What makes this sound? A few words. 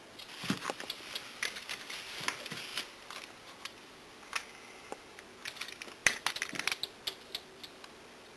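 dog claws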